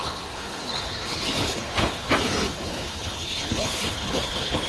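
1/10-scale two-wheel-drive short course RC trucks running on a dirt track, a steady mechanical noise, with two sharp knocks a third of a second apart just after two seconds in.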